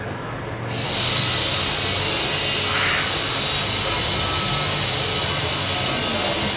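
A steady hiss comes in abruptly about half a second in and holds, over a low hum.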